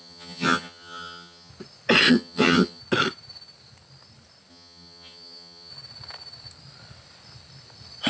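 A person coughing in short, harsh bursts: once, then three times in quick succession, then once more near the end. Insects chirr steadily at a high pitch behind them.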